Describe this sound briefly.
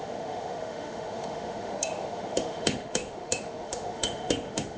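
Hand hammer striking a round steel bar on an anvil in quick clusters of blows with short pauses between, each strike leaving a brief metallic ring: forging the curled end of an S-hook.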